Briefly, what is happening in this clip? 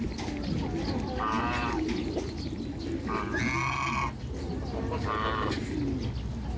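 Domestic waterfowl calling.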